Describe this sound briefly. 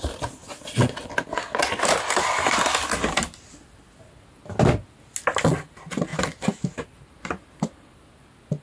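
A cardboard action-figure box being opened by hand: scattered sharp clicks and knocks of the box and its tuck flap.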